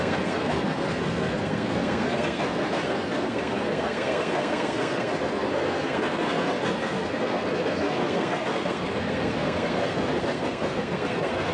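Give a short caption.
Freight train of mixed cars (boxcars, covered hoppers, tank cars) rolling past at speed: a steady, loud noise of steel wheels on rail.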